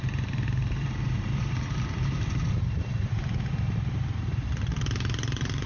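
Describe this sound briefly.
Motorcycle engine of a tricycle (motorcycle with sidecar) running steadily under way, heard from inside the sidecar as a low, even drone.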